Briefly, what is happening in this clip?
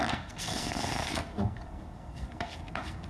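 A deck of playing cards being riffle-shuffled.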